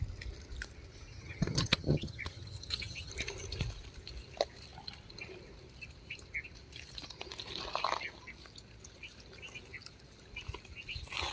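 Gray langurs feeding on tomatoes over gravelly ground: faint, scattered clicks and rustles with a few louder ticks, including a sharp one about one and a half seconds in.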